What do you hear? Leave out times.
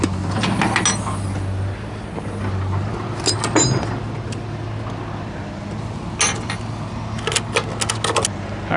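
Steel chains and hooks clinking and clanking on a heavy-haul trailer deck, in a run of irregular sharp metallic hits and jingles. A truck engine idles steadily underneath.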